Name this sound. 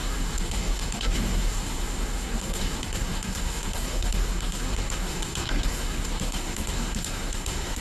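computer mouse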